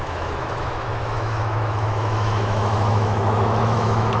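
Dash 8-400 turboprop taxiing, its propellers giving a steady low drone over engine noise.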